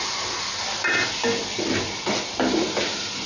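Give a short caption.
Steel spoon stirring puréed tomato with fried onion and garlic in a hot metal pan, the mixture sizzling in oil, with scattered clinks and scrapes of the spoon against the pan.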